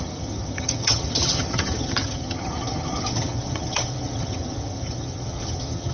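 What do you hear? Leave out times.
Thin metal tool clicking against the opened Huawei P20 lite's frame and internal parts.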